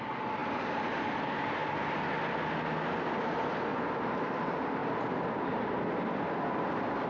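Steady rushing wind and road noise from riding an e-bike, with a faint steady whine.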